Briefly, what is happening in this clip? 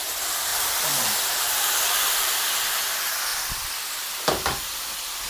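Marinated beef chunks tipped into a large aluminium wok of hot tomato sauce, hissing and sizzling.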